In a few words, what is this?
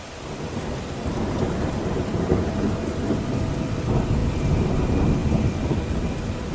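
thunderstorm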